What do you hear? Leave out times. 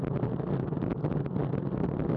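Steady wind buffeting and road rumble on a Garmin VIRB action camera riding on a moving road bicycle, with scattered small ticks and rattles from the ride.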